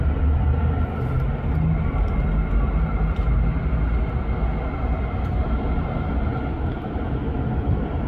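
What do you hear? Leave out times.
Steady low rumble of road traffic, with heavy diesel lorries, vans and cars moving through a junction.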